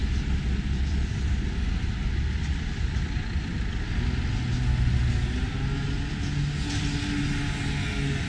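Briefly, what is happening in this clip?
Street traffic: a steady low rumble of cars.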